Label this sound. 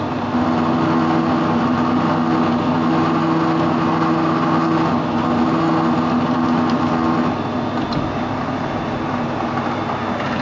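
metal lathe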